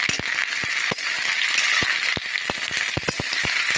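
Metal spatula clicking and scraping irregularly against a metal wok as diced capsicum, onion and green chilli are stir-fried on a high flame, over a steady sizzle of hot oil.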